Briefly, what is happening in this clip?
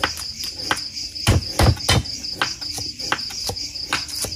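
Cleaver chopping on a thick round wooden chopping block.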